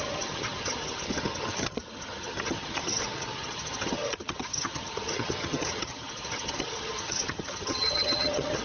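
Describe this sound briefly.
Typing on a computer keyboard: quick, irregular key clicks that come in flurries.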